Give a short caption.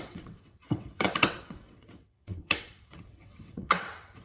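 Thin laser-cut maple plywood pieces knocking and clicking against each other and the table as they are fitted together by hand: about a dozen sharp, irregular taps, with light rubbing of wood between them.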